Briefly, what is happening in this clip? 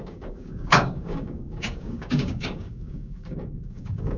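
A few faint clicks.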